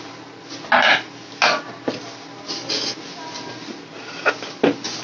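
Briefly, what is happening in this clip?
Clicks and clinks of small metal hardware being handled and set down: hard-drive mounting screws and a screwdriver, with knocks on the DVR's sheet-metal chassis. About eight sharp clicks.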